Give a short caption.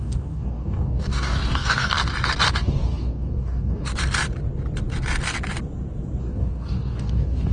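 Steady low rumble of wind on the microphone.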